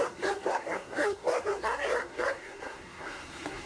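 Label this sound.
dog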